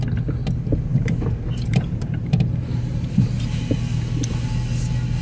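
Car cabin noise while driving slowly: a steady low engine and road hum, with scattered light clicks and one sharper click about three seconds in.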